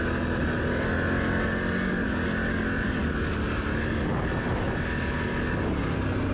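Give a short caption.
Can-Am Renegade ATV's V-twin engine running on a trail ride. Its pitch rises and falls several times.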